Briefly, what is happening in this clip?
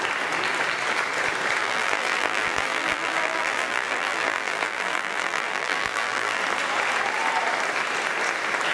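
Audience applauding steadily in a concert hall after a wind band performance.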